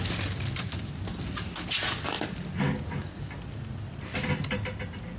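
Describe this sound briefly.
Scattered soft taps and rustles as a rack of raw pork back ribs is handled and laid onto a kamado's metal grill grate.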